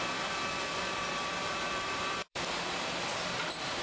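Steady drone of a large 84-inch Blanchard rotary surface grinder running: an even, noisy hiss with a few steady whining tones. The sound drops out for a split second about two and a half seconds in, then carries on unchanged.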